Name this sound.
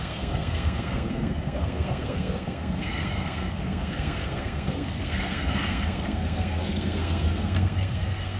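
engine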